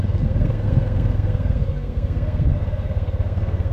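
Honda Super Cub C125's small single-cylinder engine running steadily with a fast, even beat, with one louder knock about two and a half seconds in.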